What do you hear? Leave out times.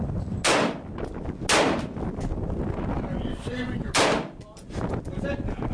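AR-15 rifle with a .223 Wylde upper fired semi-automatically.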